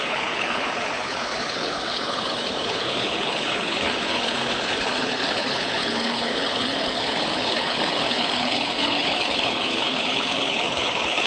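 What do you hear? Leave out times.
Radio-controlled scale model of a Ural 6x6 army truck crawling through mud. Its motor sound rises and falls in pitch with the throttle.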